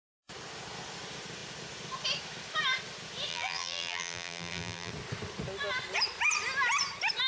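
A dog barks and yips in short high-pitched calls during an agility run. The barks start about two seconds in and come more often and louder near the end, over faint outdoor background noise.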